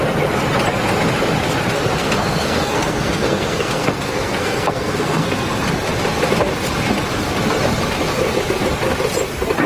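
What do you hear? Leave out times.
Narrow-gauge railway wagon rolling along the track behind the steam locomotive Spreewald, its wheels rumbling and clattering on the rails.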